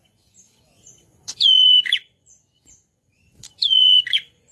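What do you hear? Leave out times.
Ashy tailorbird (prenjak klawu) calling loudly.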